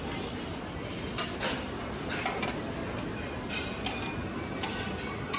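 Buffet restaurant ambience: scattered clinks of metal serving utensils and dishes against steel pans, the sharpest about two seconds in, over a steady background din.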